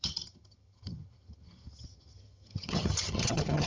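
Handling noise from working on sealed lead-acid batteries and their linking cord: a few light clicks, then from near three seconds in a dense run of clicking, scraping and crackling.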